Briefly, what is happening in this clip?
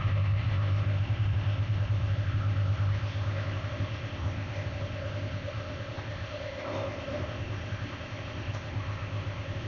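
Miele G 560 dishwasher taking in its water fill for the main wash: a steady low hum.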